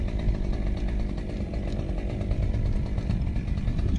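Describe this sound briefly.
Chainsaw revving hard several times in a row, its pitch sweeping up and down with each blip of the throttle.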